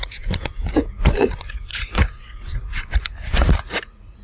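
Handling noise: irregular sharp knocks and clicks with rustling in between, several of the knocks loud.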